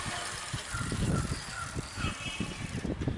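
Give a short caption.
Electric bicycle's motor driving the rear wheel, which spins freely with the bike up on its stand: a faint steady whine under loud, irregular low rumbles.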